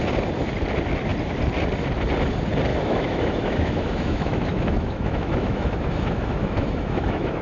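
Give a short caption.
Wind rushing over the microphone of a camera mounted outside a moving Lincoln Mark VIII, mixed with road and tyre noise and a low engine hum.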